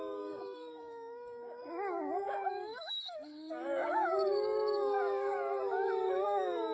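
Several dogs howling together, their held and wavering pitches overlapping. It breaks off briefly about three seconds in, then comes back louder.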